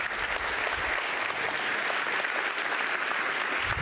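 Large audience applauding: a dense, steady clatter of many hands clapping.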